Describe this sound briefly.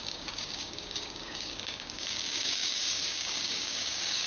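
Pork belly slices sizzling on an electric grill plate, with metal tongs clicking against the plate.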